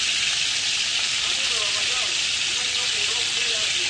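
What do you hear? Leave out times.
Barracuda steaks frying in hot oil in a pan: a loud, steady sizzle whose level shifts a few times.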